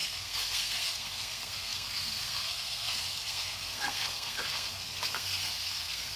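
Pork cutlets coated in minced lemongrass sizzling steadily as they fry in oil in a metal wok. A few light clicks come about four and five seconds in, as chopsticks turn the pieces.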